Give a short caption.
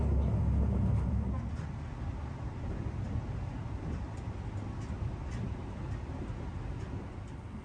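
INAHO limited express train running, heard from inside the carriage.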